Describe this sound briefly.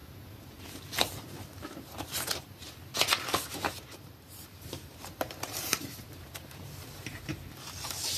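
Plastic packaging and glossy sticker sheets being handled: irregular crinkling and rustling with small clicks and taps, over a low steady hum.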